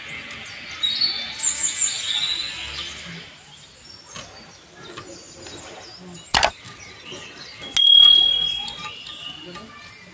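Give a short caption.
Small fish being scaled against a boti's fixed blade, a light scraping.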